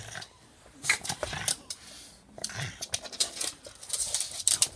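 Puppies scrambling on a wooden floor: quick, irregular clicks and scuffles of claws.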